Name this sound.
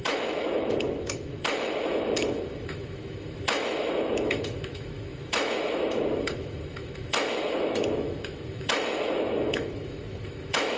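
pistol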